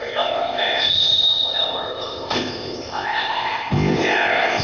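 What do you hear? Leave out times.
Basketball game sounds echoing in a gym: the ball bouncing on the hardwood court, short high squeaks of sneakers, and players and spectators calling out.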